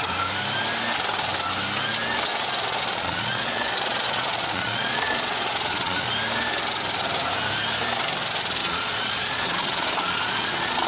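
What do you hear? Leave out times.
Crane-fed mobile wood chipper running under load, chipping whole tree trunks with a steady loud mechanical noise.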